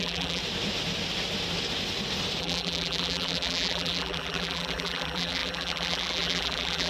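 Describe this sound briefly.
Grain pouring in a steady rush from a tipping truck body onto the intake grate of a mobile grain loader, with the loader's machinery humming low underneath.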